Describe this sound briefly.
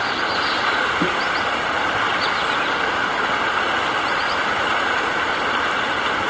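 Floodwater running steadily across a gravel road, an even rushing hiss with no breaks. A few faint high chirps sound over it.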